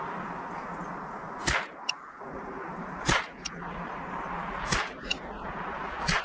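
Four .22LR rifle shots from a KIDD 10/22, about one and a half seconds apart, each followed by a faint click.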